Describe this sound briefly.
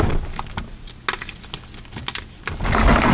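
Dried hearts of BSN gym chalk being crushed, cracking and crumbling. Sharp snaps come throughout.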